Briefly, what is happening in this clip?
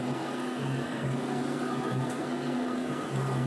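A 1979 Goblin Housemaid GL888 upright vacuum cleaner running while it is pushed back and forth over carpet. Its steady motor drone carries a low hum that keeps cutting in and out.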